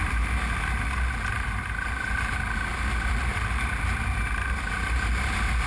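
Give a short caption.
Honda Transalp V-twin motorcycle engine running as the bike rides along, with heavy wind rumble on the camera microphone.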